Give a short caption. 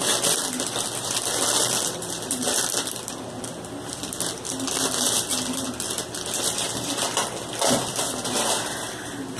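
Plastic bag of white modelling dough crinkling and rustling as it is handled.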